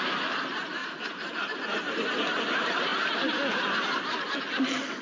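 Audience laughing at a joke, the laughter dying away near the end.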